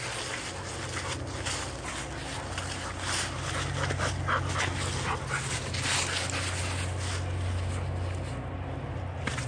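A dog panting as it chases a ball through dry fallen leaves, with scattered rustles and crunches of leaves underfoot over a steady low rumble.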